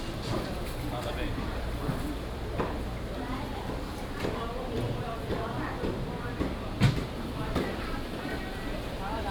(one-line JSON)
{"title": "大竹黃昏市場, Luzhu Dist., Taoyuan City - evening market", "date": "2017-08-01 16:20:00", "description": "Traditional evening market, traffic sound", "latitude": "25.02", "longitude": "121.26", "altitude": "75", "timezone": "Asia/Taipei"}